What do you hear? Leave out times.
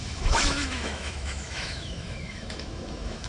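A cast with a Daiwa Z2020 baitcasting reel.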